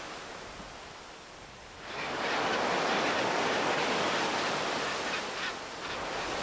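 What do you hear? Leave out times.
Ocean surf breaking on the shore.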